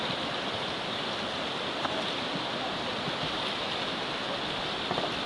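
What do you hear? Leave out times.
Whitewater rushing steadily through a river standing wave in rapids, an even unbroken wash of water noise.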